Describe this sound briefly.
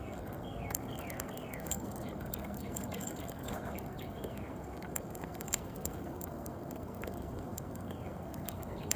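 Sparrows feeding on peanuts on snow: sharp pecking clicks.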